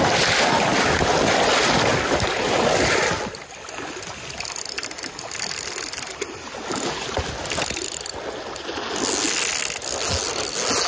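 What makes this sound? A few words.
water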